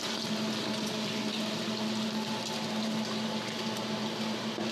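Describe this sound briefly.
Chopped bacon sizzling steadily in its own rendered fat in a frying pan, with a steady low hum underneath.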